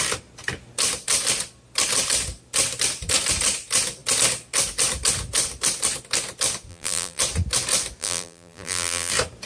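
Manual typewriter being typed on: a quick run of sharp key strikes, several a second. There is a longer noisy sound near the start and another about nine seconds in, then only faint clicks near the end.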